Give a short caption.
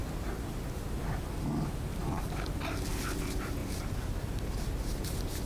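Bedlington terrier puppies jostling right at the microphone, with scuffling, a few short vocal sounds and dog breathing.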